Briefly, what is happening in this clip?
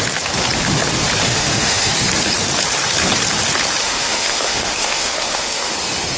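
Heavy rain and hail in a thunderstorm.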